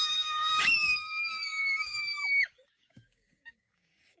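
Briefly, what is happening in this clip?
A woman and a young girl screaming with excitement.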